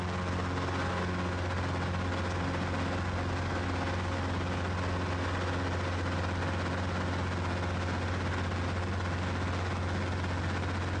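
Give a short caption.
Single-engine high-wing light airplane in flight, heard from inside the cabin: the engine and propeller make a steady, unchanging low drone with a few steady higher tones over it.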